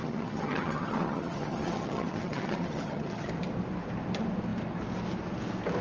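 Steady low rumbling noise with a few scattered light clicks and rustles as puppies scramble over shredded-paper bedding in a wire crate.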